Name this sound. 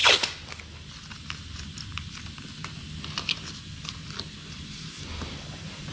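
masking tape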